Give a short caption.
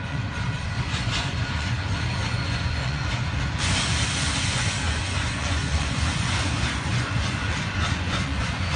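Double-stack intermodal freight cars rolling past on the rails, a loud steady rumble of wheels on track with faint clickety-clack.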